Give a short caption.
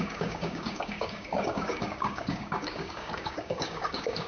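Buttermilk dressing sloshing inside a sealed Consol glass jar shaken by hand, in quick, irregular splashes.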